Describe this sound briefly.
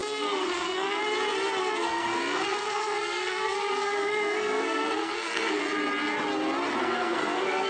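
Several kartcross buggies racing together, their high-revving 600 cc motorcycle engines rising and falling in pitch over one another as they accelerate and brake through the corners.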